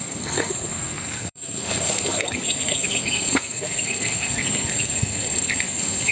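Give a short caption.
Small wooden boat under way on a creek, with a steady low rumble of motor and water.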